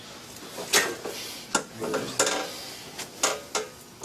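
A run of sharp clacks and knocks, about six of them, irregularly spaced.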